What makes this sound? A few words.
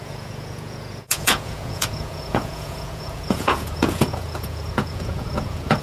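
metal roofing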